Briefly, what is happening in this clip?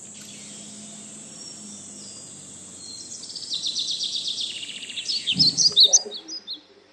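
Outdoor ambience of a steady, high insect drone with birds chirping in short, rapid runs.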